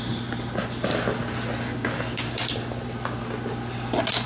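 Small plastic toys being handled: a plastic surprise egg and a toy stamp, giving two sharp clicks about halfway through and a few more taps near the end, over quiet room tone with a low steady hum.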